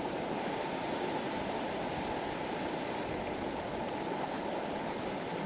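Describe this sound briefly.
Mountain river flowing: a steady, even rush of running water with no breaks or changes.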